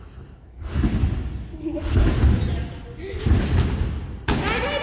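A gymnast's double front salto off a trampoline: heavy thuds of the take-off about two seconds in, then a single landing thud on the thick padded mat about a second later, the landing not held. A short voice exclamation follows near the end.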